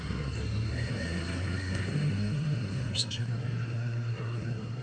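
Steady low engine and road rumble heard from inside a vehicle moving slowly in traffic, through an open window. About three seconds in come two short, high squeaks.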